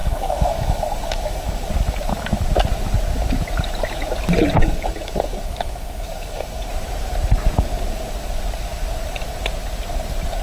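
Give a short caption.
Muffled underwater sound picked up by a camera held below the surface: a steady low wash of water with sharp knocks and clicks.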